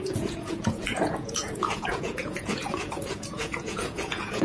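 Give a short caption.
Two people eating pav bhaji with their fingers: chewing and mouth sounds, with fingers scraping food across ceramic plates. It comes as a scatter of small soft clicks.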